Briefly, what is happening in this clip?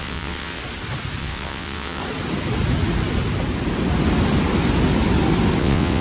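Waterfall rushing through the rock inside a mountain.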